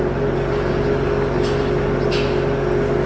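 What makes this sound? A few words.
hum, horse hooves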